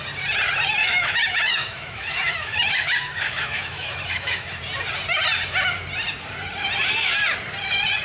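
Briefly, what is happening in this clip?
Cockatoo screeching: a long run of harsh, raspy calls in quick succession, one after another with only brief gaps.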